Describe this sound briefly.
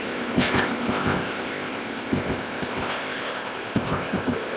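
Electric train passing through the station.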